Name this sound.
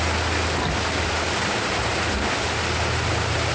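pig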